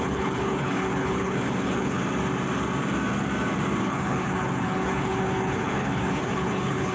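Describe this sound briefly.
New Holland 7630 tractor's diesel engine running steadily under load, pulling a Baldan disc harrow, heard from the driver's seat.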